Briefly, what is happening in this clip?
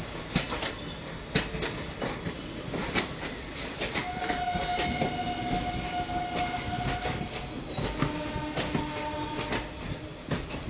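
Trains passing on adjacent tracks: steady rumble and clatter of wheels over rail joints.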